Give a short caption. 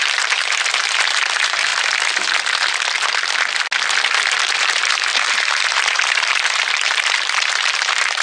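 Audience applauding.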